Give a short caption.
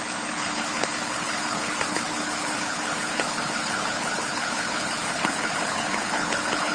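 Ford 6.0-liter Power Stroke V8 diesel idling steadily, with a few light clicks now and then.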